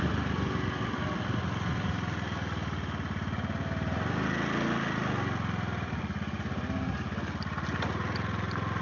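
Small motorcycle engine running steadily while riding along, its pitch rising and settling briefly about four and a half seconds in. A few light clicks come near the end.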